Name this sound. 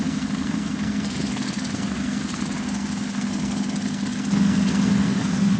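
machine hum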